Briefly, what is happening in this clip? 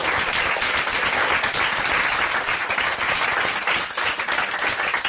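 Audience applauding.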